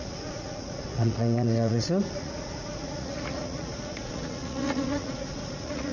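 Honeybees buzzing around an open hive, with one flying close past about half a second in and more buzzing close by near the end.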